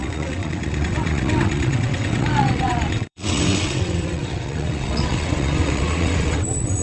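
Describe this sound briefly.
Busy street ambience: vehicle engines running and people talking in the background.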